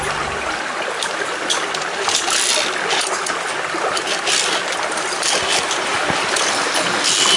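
Mountain stream running steadily in a gorge, with scattered short clicks and clinks of via ferrata carabiners on the steel safety cable, a louder ringing clink near the end.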